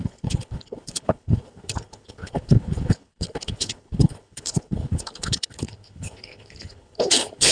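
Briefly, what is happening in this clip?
Close-up eating sounds: irregular chewing, lip-smacking and wet mouth clicks while eating by hand.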